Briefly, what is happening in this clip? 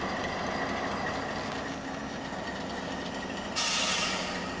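Diesel locomotive hauling a freight train of open wagons past at low speed: the engine runs steadily over the noise of the wagons rolling on the rails.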